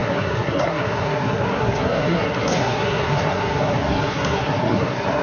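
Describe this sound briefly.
A tanker lorry's diesel engine running at low speed close by: a steady drone with a faint, steady whine over it.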